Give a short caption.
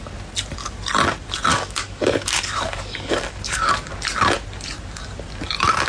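Hard, clear ice cubes being bitten and chewed: a rapid, irregular run of sharp, crisp cracks and crunches.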